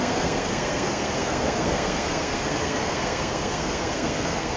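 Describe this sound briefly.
Sea surf washing steadily against coastal rocks, swelling and easing with the waves, with wind on the microphone.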